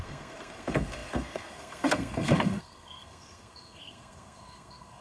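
Footsteps and dog paws on steel mesh stair treads: a string of uneven knocks and thumps for about three seconds. Then it goes quiet apart from a few short, high bird chirps.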